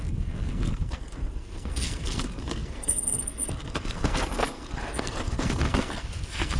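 Mountain bike riding over a rocky, muddy trail: tyres rolling and crunching over rock and dirt, the bike rattling and clicking over the bumps, over a steady low rumble.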